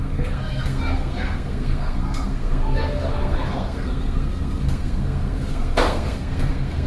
In the fast-food restaurant, McDonald's
Taipei City, Taiwan, 2 June